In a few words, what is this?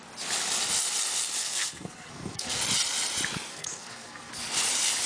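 hose nozzle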